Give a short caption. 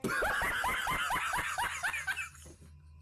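Steady rush of waterfall water.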